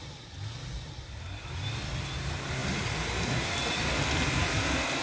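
4x4 SUV engine revving under load while stuck in deep snow and being pulled out on a tow line, its tyres spinning and spraying snow; a loud hiss of spinning wheels and flung snow builds from about one and a half seconds in.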